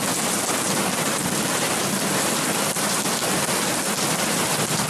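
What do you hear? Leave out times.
Steady rain, an even hiss with scattered faint drop ticks.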